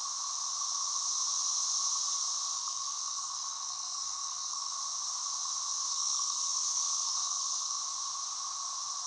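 Dense chorus of Brood XIX periodical cicadas: a steady, loud droning hiss with a lower hum and a brighter, higher band, swelling and easing in slow waves about every five seconds.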